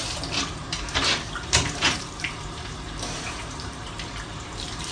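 Bathtub tap running in a steady stream while a Rottweiler drinks from it, with a few louder sudden splashy laps bunched about one to two seconds in.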